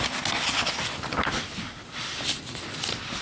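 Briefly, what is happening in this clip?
Pages of a vintage 1940 magazine being turned by hand, paper swishing and crinkling in a series of short rustles.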